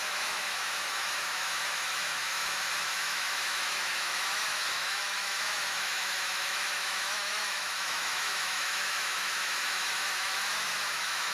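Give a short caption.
Quanum Follow Me quadcopter's electric motors and propellers running in flight: a loud, steady whir whose pitch wavers slightly as the motor speeds change.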